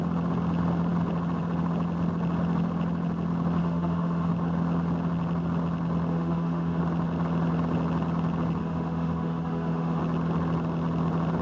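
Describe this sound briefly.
Motorcycle engine running at a steady cruise, heard from on the bike.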